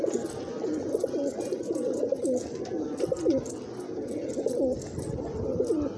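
A flock of Kasni pigeons cooing, several birds calling over one another, busiest through the middle and easing off near the end.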